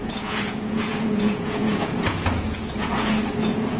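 Gloved punches landing on a heavy punching bag: irregular slaps and thuds at no steady rhythm, over a steady low hum.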